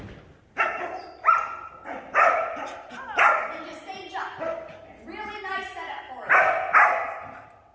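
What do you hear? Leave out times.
A dog barking repeatedly: about ten sharp, high-pitched barks, several in quick pairs.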